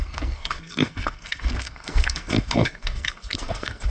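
Micro pig grunting in a quick, uneven series of short grunts, excited at feeding time while its meal is being prepared.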